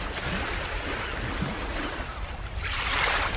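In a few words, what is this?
ocean waves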